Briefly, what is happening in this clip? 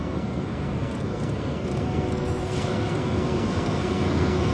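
Freight train of Fas ballast wagons rolling past on the near track, its wheels rumbling on the rails.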